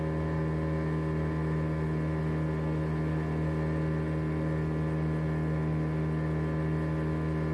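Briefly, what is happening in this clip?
A small open boat's engine running at a steady cruising speed, holding one even pitch.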